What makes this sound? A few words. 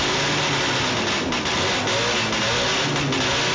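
snowmobile engine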